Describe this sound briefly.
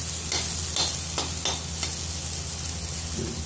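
Mustard, garlic, onion, tomato and green chilli paste sizzling steadily in hot oil in a wok as it is roasted, stirred with a metal spatula that scrapes and clicks against the pan.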